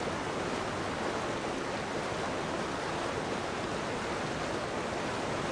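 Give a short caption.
Creek water rushing steadily over rocks at a lake outlet.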